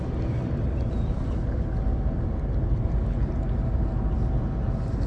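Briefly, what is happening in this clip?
Steady low engine rumble with a faint even hum.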